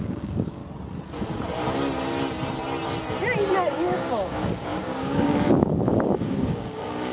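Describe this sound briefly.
The four-stroke YS 150 glow engine of a Hangar 9 Showtime 90 radio-control plane in flight overhead.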